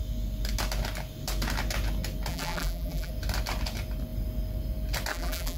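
Plastic clicks and clacks of a bandaged 3x3 Rubik's cube as its faces are turned by hand, a quick irregular series of turns. The clicks are faint, over a low steady hum.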